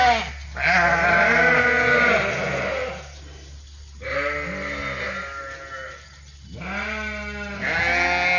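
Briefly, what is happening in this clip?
A flock of ewes bleating, one call after another throughout, several sheep at different pitches, over a steady low hum.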